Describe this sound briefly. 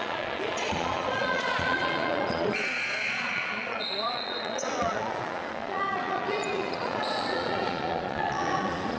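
Basketball game in a gym: a ball dribbling on the hardwood court, with players' and spectators' voices echoing in the large hall.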